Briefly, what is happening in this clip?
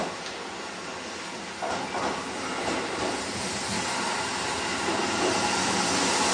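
Aichi Kanjo Railway 2000 series electric train running into the station and past on wet track, its rumble and hiss growing steadily louder as it nears.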